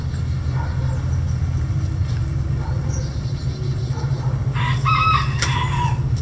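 A rooster crows once about five seconds in, a call of roughly a second and a half, over a steady low hum. Faint short calls from the flock come before it.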